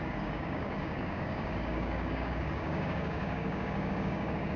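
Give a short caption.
Turbocharged 10-litre MAN D2865 inline-five diesel engine running.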